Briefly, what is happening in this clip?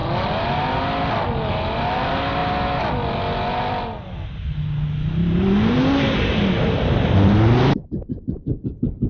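Car engine revving up and down repeatedly as the car drifts on an ice track, the pitch climbing and dropping with each push of the throttle.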